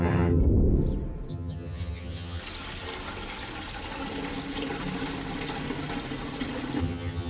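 Water running from an outdoor tap into a metal bucket, a steady hiss. A low swell peaks about half a second in and dies away before the water sound settles in.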